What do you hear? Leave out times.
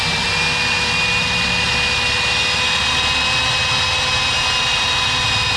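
Power tool working a block of hardwood.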